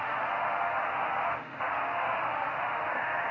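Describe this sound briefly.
Open-channel hiss from the AO-92 (Fox-1D) FM satellite downlink on 145 MHz, heard through the receiver with no station talking.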